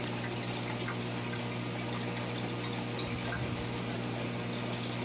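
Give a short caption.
Steady running of aquarium pumps and circulating water: a constant rush of water over a low, even hum, with a few faint clicks.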